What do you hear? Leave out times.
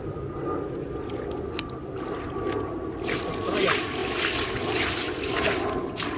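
Bare feet wading through shallow muddy water, splashing and sloshing with each step.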